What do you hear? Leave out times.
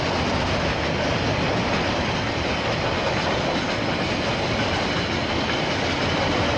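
KiwiRail freight train passing at speed: the steady rolling rumble and clatter of wagons over the rails.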